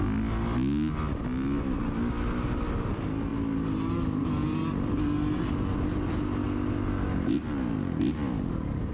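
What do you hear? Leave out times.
Motor vehicle engines running and revving continuously, their pitch rising and falling again and again.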